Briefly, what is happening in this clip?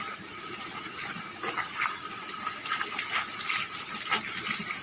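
Water splashing and dripping as a wet cloth is rinsed and wrung out, the water running off it into a muddy pool.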